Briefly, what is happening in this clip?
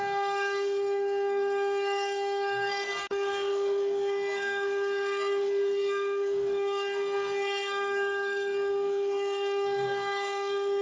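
Eight CNC router spindles running together, a steady high-pitched whine with a hiss of cutting as the bits carve square wooden blanks turning on rotary axes.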